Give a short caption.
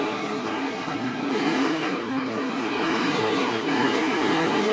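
NASCAR Xfinity Series race car's V8 engine at racing speed, heard onboard. Its pitch climbs slowly down the straightaway.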